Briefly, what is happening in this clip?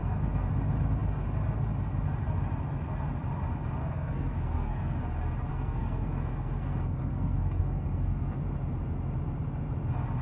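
Semi-truck's diesel engine running steadily, a low drone heard from inside the cab, with road noise as the truck rolls slowly in traffic.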